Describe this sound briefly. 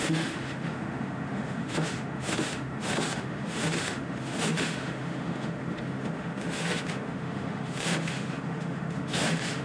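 Kitchen knife slicing through napa cabbage on a wooden cutting board.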